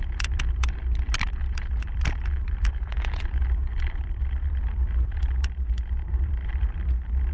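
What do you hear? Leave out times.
Wind and riding noise on a bicycle's handlebar-mounted camera: a steady low rumble.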